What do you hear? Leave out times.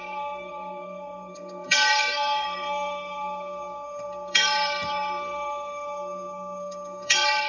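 Grandfather clock bell striking the hour.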